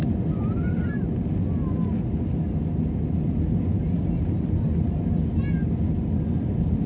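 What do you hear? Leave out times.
Steady low rumble of an airliner's jet engines and rushing air, heard inside the passenger cabin as the plane climbs after takeoff.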